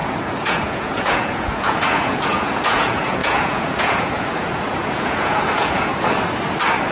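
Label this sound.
footsteps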